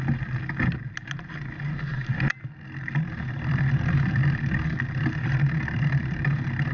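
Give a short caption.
A vehicle's motor running steadily as it drives across beach sand.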